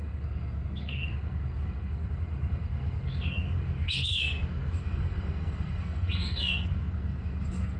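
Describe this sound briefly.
Caged red-whiskered bulbuls calling.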